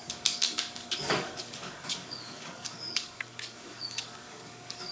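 Five-week-old Labrador puppies' claws clicking and tapping on a tile floor as they nose around a plush toy, with a brief louder scuffle about a second in. Faint, short, high chirps recur about once a second.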